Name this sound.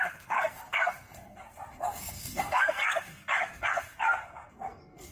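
dog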